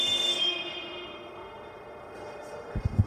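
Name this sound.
scoreboard horn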